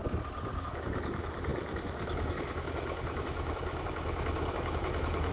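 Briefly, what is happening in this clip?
Massey Ferguson 35 tractor engine running steadily under load while pulling a plough.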